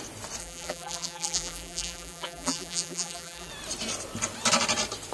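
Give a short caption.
Newborn golden British kittens mewing.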